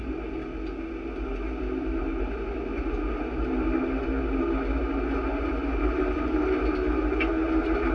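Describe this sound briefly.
Pulling tractor's engine running steadily at low level.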